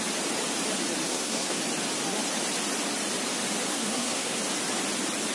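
Ditumabo Falls, a tall waterfall plunging into a rocky pool, making a steady, even rush of falling water.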